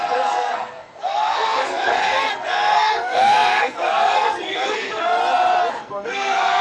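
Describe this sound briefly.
Crowd of protest marchers chanting slogans together in loud, rhythmic shouted phrases.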